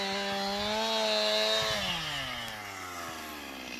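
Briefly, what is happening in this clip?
Two-stroke chainsaw revving to full throttle in four spells and cutting, its pitch sagging briefly under load, and dropping back to a low idle in between.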